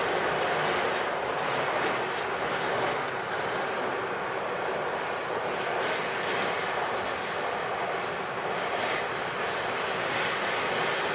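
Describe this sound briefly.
Steady running noise of an East Rail Line electric train at speed, heard inside the passenger carriage while the train is in a tunnel.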